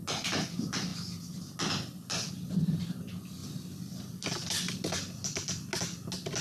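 Chalk tapping and scratching on a blackboard as words are written, in short sharp strokes that come faster and louder about four seconds in.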